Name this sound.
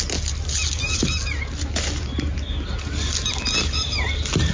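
bird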